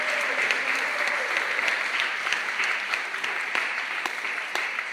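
Audience applauding, the clapping slowly thinning out.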